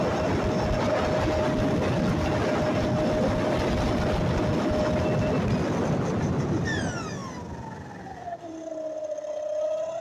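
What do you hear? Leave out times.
Onboard sound of a stock Kyosho Fazer Mk2 electric RC car running fast on asphalt: a steady motor and gear whine over a loud rush of tyre and wind noise.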